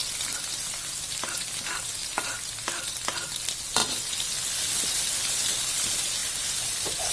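Sliced red and green chillies, shallots and garlic sizzling steadily in hot oil in a metal wok. A metal spatula makes scattered clicks and short ringing taps against the pan as it stirs.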